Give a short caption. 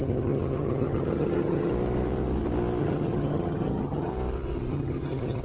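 Ducati 916 superbike's V-twin engine at racing speed. Its pitch repeatedly climbs as the bike accelerates and drops back as it slows for corners.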